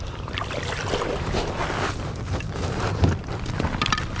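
Wader-clad angler clambering out of a river onto a snow-covered ice shelf: water sloshing around the waders and crusty snow crunching under knees and hands, with a heavier thump about three seconds in and wind buffeting the microphone.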